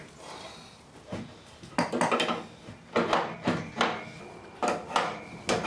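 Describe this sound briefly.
A power drill-driver running in a few short bursts.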